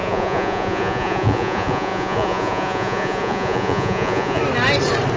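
Indistinct voices over a loud, steady rumbling background noise.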